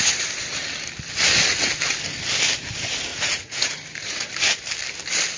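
Footsteps crunching through dry fallen leaves, a step every half second or so, unevenly spaced.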